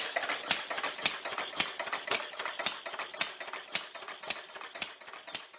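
Model railway locomotive running on its track, a quick irregular clicking of the wheels over rail joints and points that fades away near the end.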